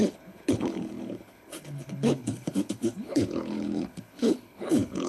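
Beatboxing-style mouth noises made by a teenage boy: sharp clicks and pops mixed with short vocal sounds that slide up and down in pitch.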